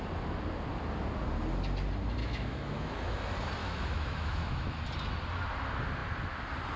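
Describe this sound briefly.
Car driving on the road.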